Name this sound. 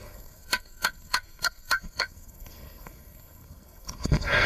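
shovel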